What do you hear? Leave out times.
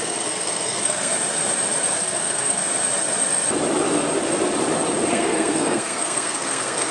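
Steady mechanical rumble and clatter from heavy machinery, in several stretches that change abruptly.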